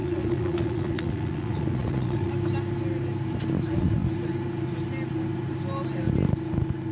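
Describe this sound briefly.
Cabin sound of an Airbus A330-203 taxiing, its General Electric CF6 engines at idle: a steady low hum under a held whine, with a few short thumps.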